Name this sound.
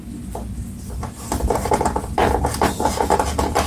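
screwdriver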